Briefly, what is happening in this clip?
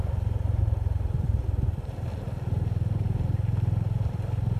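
Motorcycle running on a downhill ride.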